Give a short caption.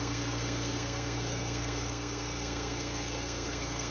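Homemade band sawmill running steadily, its band blade sawing through a squared log, with a steady low drive hum under the cutting noise.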